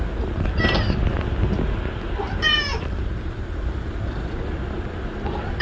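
Domestic cat meowing three times, short calls a couple of seconds apart, over a steady low hum.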